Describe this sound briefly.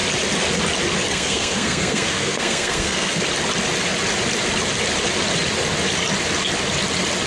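Shallow, stony creek running and rippling over its bed: a steady, even water noise.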